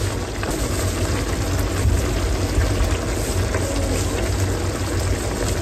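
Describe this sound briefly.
Ground-beef and tomato sauce sizzling steadily in a stainless steel electric skillet while being stirred with a spatula.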